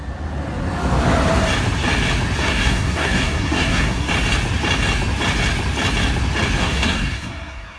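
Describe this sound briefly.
Two express trains passing at speed on the East Coast Main Line, a CrossCountry High Speed Train and a Virgin Trains East Coast train, one after the other.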